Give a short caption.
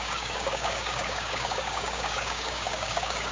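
Aquarium water trickling and splashing steadily, as from a filter outflow, without pause.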